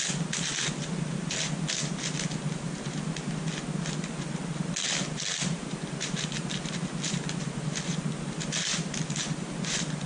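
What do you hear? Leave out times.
Layers of a 4x6x8 ultimate shapeshifter twisty puzzle, a modded Meilong 8x8 with smoothed 3D-printed plastic extensions, being turned quickly in a scramble.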